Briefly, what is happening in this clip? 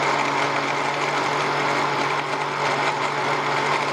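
Electric countertop blender with a plastic jar blending yogurt and milk into lassi. A couple of brief clicks as the jar is handled.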